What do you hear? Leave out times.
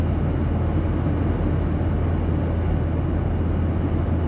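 Steady cabin noise of a Boeing 737-800 in flight, heard from inside the cabin: a constant low hum from its CFM56-7B turbofan engines under a rushing sound of airflow.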